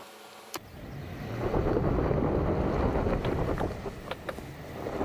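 Chevrolet Silverado ZR2 Bison pickup climbing a loose gravel ledge with its rear differential locked. The engine pulls harder from about a second in, and both rear tires spin and churn the gravel, with stones ticking against the truck. A single sharp click comes about half a second in.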